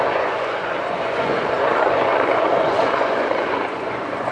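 Westland Wasp helicopter in flight: the steady running noise of its rotors and single turboshaft engine.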